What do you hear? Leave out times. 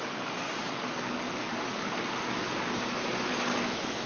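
Steady city street noise.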